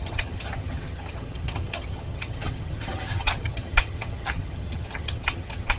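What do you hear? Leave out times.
Irregular light plastic clicks and rattles from the front suspension and shock absorber of a 1:8 RC car chassis being wiggled by hand. The front shock is loose and wobbles, which the owner puts down to a missing plastic insert.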